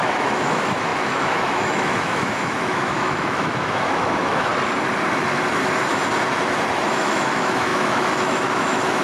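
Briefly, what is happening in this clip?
Massey Ferguson S8740 tractor's six-cylinder diesel engine working under load as it pulls an MF 2270XD large square baler baling hay, with the running baler adding its mechanical clatter. The rig drives past close by, giving a steady, loud din with a constant hum.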